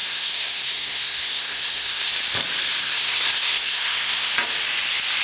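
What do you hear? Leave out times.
Marinated chicken and beef strips sizzling steadily in oil on a hot flat-top griddle, with a few brief clinks of a metal spatula as the meat is spread out.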